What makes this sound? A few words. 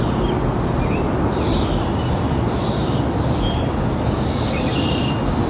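outdoor ambience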